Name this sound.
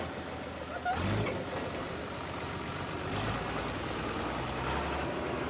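tractor engine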